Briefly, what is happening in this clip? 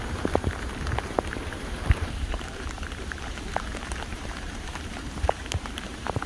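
Rain pattering as scattered, irregular ticks over a low rumble.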